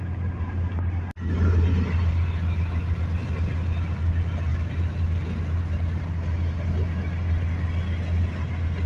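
Steady low drone of a car's engine and tyres at highway speed, heard from inside the cabin. It cuts out for an instant about a second in.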